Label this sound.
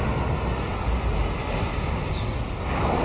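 sea waves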